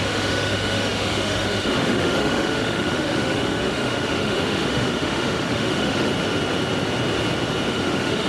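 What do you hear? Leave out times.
Steady engine drone of a military transport aircraft heard from inside its cargo cabin.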